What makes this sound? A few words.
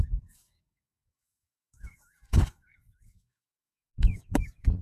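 hand slaps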